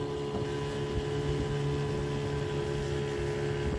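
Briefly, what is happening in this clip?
Outboard motor running steadily at an even speed, pushing a small boat along under way.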